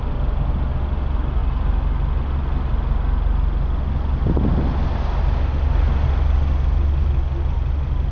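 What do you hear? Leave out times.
Road noise from a car driving on a city avenue: a steady low rumble of tyres and engine.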